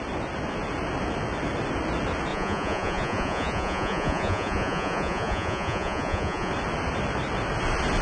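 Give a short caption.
Rushing water of a large waterfall, a steady roar that grows gradually louder.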